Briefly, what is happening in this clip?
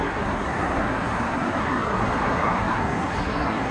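Boeing 777-200 jet on final approach.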